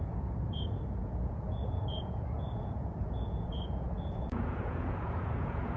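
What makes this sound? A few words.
animal chirp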